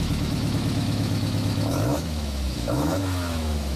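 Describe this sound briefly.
Datsun/Nissan Sunny Truck's carburetted four-cylinder engine being revved in repeated quick throttle blips, each rising and falling back.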